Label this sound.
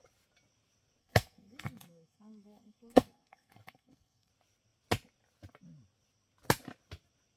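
chopping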